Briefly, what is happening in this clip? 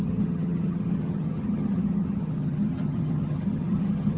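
Lotus race car's engine heard from inside the cockpit, running at low revs as the car rolls slowly toward the starting grid.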